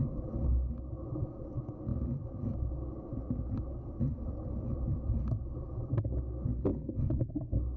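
Muffled, steady rumble of an action camera being carried along a trail, with irregular sharp knocks and clicks, several of them close together in the second half.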